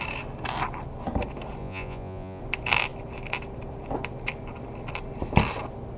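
Plastic Lego bricks clicking and clattering against each other as they are sorted by hand, in scattered irregular taps with a few louder clacks.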